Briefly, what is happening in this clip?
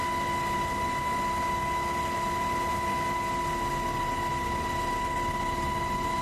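UH-60 Black Hawk helicopter heard from on board: a steady high whine made of several tones over a low rumble.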